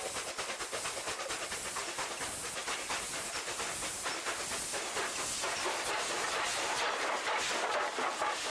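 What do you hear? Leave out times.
Steam locomotive approaching under power, its rapid chuffing exhaust beats growing steadily louder.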